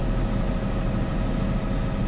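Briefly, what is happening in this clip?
Helicopter cabin noise in flight.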